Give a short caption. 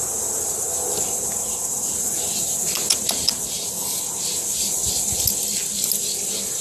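Sharp clicks and clatter of a phone being handled.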